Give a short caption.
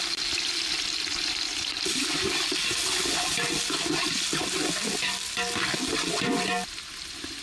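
Biryani ingredients sizzling in hot oil in a cooking pot, with the knocks and scrapes of a ladle stirring.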